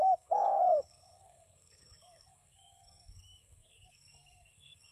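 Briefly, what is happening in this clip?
Spotted dove cooing.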